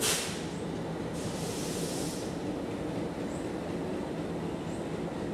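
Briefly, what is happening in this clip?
Indian Railways passenger train moving along the platform, a steady rumble of wheels on rail.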